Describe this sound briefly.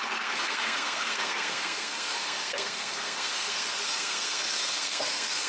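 Shredded chicken being mixed by hand with chili paste in a pot: soft wet squishing over a steady hiss.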